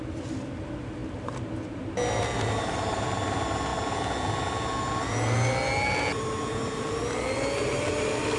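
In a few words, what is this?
kitchen appliance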